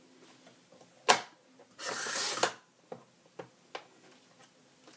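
A sharp click, then the blade carriage of a Fiskars sliding paper trimmer running briefly along its rail and slicing through a sheet of paper with a short scraping swish. A few light clicks follow as the paper and trimmer are handled.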